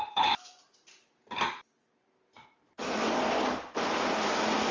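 A few sharp knocks, then from about three seconds in an electric stick blender's chopper attachment runs in two pulses with a brief break, chopping peppers and onions.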